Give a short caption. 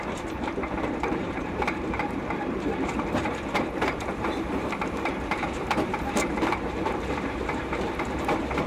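Narrow-gauge train running along the line: a steady, loud rumble of carriage wheels on the rails, with frequent small clicks and rattles.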